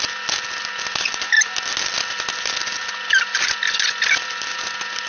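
Garlic cloves being peeled by hand: papery skins rustling and crackling, with scattered light clicks of cloves and a few short squeaks about one and a half seconds in and again about three and a half seconds in.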